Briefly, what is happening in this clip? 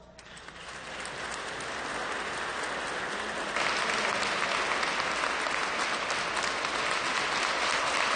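Audience applauding.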